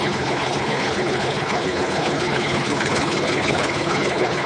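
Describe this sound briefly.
An engine running steadily at an even speed.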